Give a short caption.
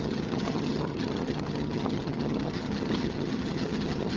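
Wind buffeting the microphone on a bicycle coasting fast downhill on tarmac, a steady low rushing with tyre rumble underneath.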